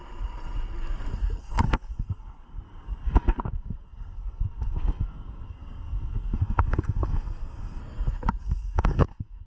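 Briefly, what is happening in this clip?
Mountain bike being ridden on a trail: a steady low rumble of wind buffeting the microphone and tyres on the ground.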